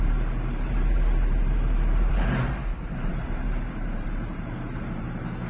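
SAME Antares tractor's diesel engine running, heard from inside the cab. It runs louder for about the first two and a half seconds, then a brief rushing noise, and it settles to a quieter steady run.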